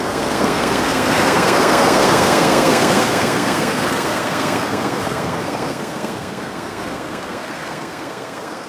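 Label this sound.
waterbirds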